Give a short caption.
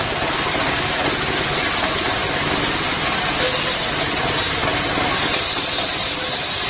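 Stationary engine running steadily, belt-driving a homemade circular saw bench.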